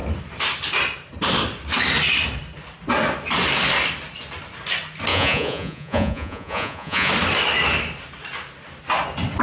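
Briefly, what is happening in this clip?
Old wooden parquet and floorboards being prised up and torn out by hand: repeated knocks, cracks and clatters of wood pieces.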